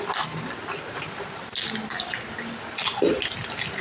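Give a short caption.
Close-up eating with the fingers: wet chewing of rice and fried chicken wing.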